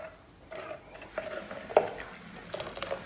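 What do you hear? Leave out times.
Steel ladle stirring badam milk in a stainless steel pot, scraping around the pot and knocking against its sides.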